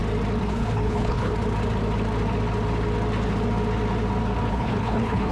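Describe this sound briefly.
1952 Ford 8N tractor's four-cylinder flathead engine running steadily under load, turning a rotary cutter through dry broom sage.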